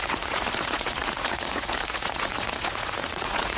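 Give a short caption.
Steady rain falling on an umbrella held overhead: a dense, even patter of many small drop ticks on the canopy, with no break.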